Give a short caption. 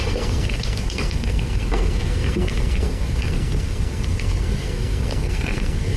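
Small scattered clicks and taps of plastic wiring connectors and cable being handled.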